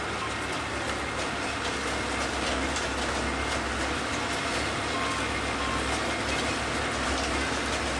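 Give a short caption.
Engine of a small self-propelled on-track maintenance machine running steadily as it rolls slowly along the rails.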